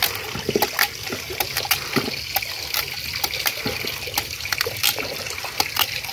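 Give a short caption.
Chunks of peeled taro (arrowroot) being handled in metal bowls of water: a steady run of small knocks, clicks and splashes as pieces are dropped in and moved about.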